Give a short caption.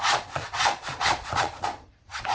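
A metal bench scraper drawn repeatedly along a plastic piping bag full of cookie dough, pushing the dough down toward the tip.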